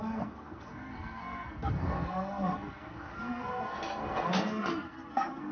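Several cattle mooing over one another in a stockyard race, with a couple of sharp knocks from the steel crush and yard rails, the loudest about five seconds in.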